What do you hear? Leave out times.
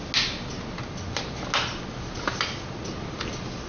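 A sheet of paper being folded and creased by hand on a wooden table: a handful of short, crisp crackles and taps.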